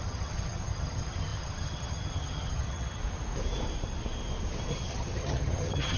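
Insects trilling steadily in a high pitch, with short chirps repeating now and then, over a low rumble of wind and handling noise. A couple of footsteps or knocks sound near the end.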